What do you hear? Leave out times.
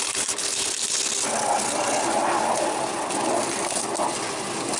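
A hand rubbing and scuffing over the hull of a 1/10-scale BTR-80 model on newspaper.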